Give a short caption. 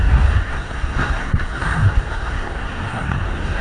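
Wind buffeting a kitesurfer's head-mounted camera microphone in uneven gusts over the rush of a kiteboard skimming across choppy water, with a few sharp knocks as the board hits the chop.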